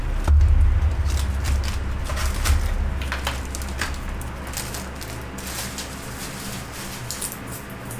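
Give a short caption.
A cardboard trading-card hobby box being handled and opened by hand: crinkling, scraping and tapping.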